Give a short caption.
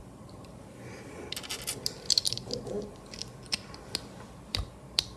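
Plastic LEGO bricks clicking and clattering as they are handled, pressed together and set down on a hard tabletop. The clicks are short and sharp.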